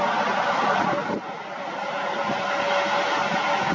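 Airbus A300-600 freighter's jet engines during the landing rollout: a loud, steady rushing noise with a thin whine held through it, dipping briefly about one and a half seconds in.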